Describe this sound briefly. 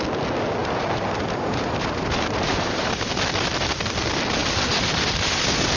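Wind rushing over the microphone of a phone held on a moving motorcycle at highway speed, with the bike's running noise underneath.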